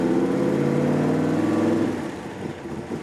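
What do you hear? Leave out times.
Roush 427SR V8 in a Superformance MkIII Cobra roadster, heard from the passenger seat while driving.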